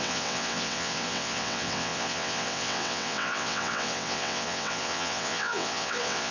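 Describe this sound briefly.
Heavy hail and rain pelting down: a dense, steady hiss full of small sharp impacts.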